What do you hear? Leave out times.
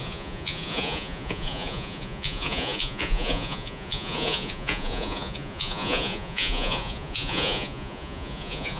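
A green-handled cutter drawn stroke after stroke through a thin rolled-out sheet of dough, scraping on the work surface beneath.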